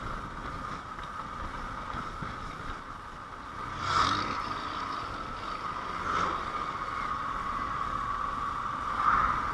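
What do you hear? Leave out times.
Motorcycle on the move, heard from the rider's seat: a steady hum that wavers slightly in pitch, with a few short knocks.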